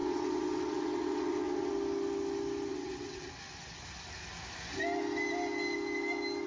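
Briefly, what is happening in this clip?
Steam whistles blowing long, held blasts.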